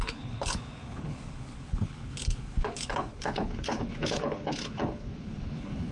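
Ratchet wrench clicking while the engine's crankshaft is turned over by hand to move the pistons, a quick uneven run of sharp clicks from about two to five seconds in.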